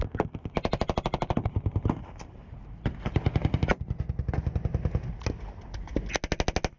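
German WWII-style machine gun firing blanks close at hand inside a wooden bunker, in several long bursts of rapid shots with a few single shots in between.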